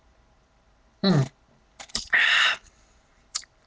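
A man's short hum, then a mouth click and a breathy exhale, with another small click near the end.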